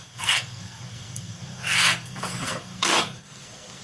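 Hand tools handled on a plywood sheet: two short scraping strokes, then a sharper knock of a tool on the board near the end, the loudest sound. A faint steady low hum runs underneath.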